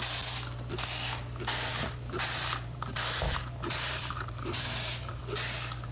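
Hand spray bottle misting water onto kitchen-towel bedding, in a run of short hissing squirts a little more than one a second that weaken toward the end.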